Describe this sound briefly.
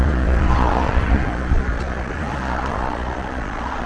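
A box truck passing close by on the road.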